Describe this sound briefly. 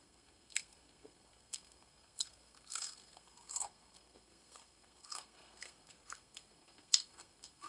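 A person eating close to the microphone: chewing and biting on scrambled eggs and bacon, with frequent short, sharp clicks at irregular intervals throughout.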